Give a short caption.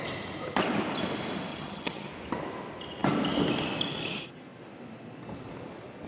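Badminton rally: rackets striking the shuttlecock in several sharp hits, with sneakers squeaking on the court floor in short high chirps.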